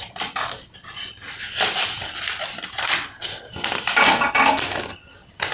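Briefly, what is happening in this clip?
Sheets of paper rustling and crinkling in irregular bursts as they are handled, folded and rolled, with light knocks against a glass tabletop.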